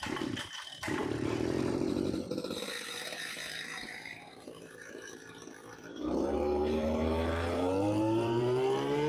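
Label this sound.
brush cutter engine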